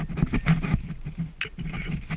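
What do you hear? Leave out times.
A deer carcass being dragged over the forest floor.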